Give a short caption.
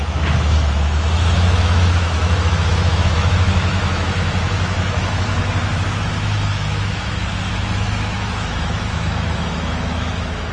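Heavy-haulage prime mover's diesel engine under load, towing a multi-axle low-loader with a locomotive aboard. A low rumble grows louder as it pulls past and stays strong.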